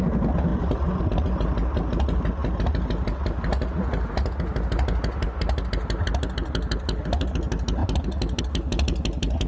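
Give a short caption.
Harley-Davidson 80-inch (1340 cc) Evolution V-twin with an S&S carburetor and straight exhaust, running at idle with a thump and a lope.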